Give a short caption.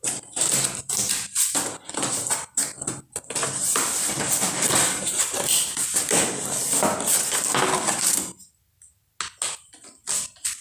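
Cardboard box being opened and handled: flaps pulled open, the box tipped and turned, with scraping and rustling of cardboard and packaging and irregular knocks.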